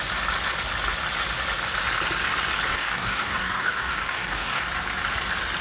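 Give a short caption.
Seasoned skin-on chicken thighs frying in hot oil in an electric skillet: a steady sizzle with scattered small crackles.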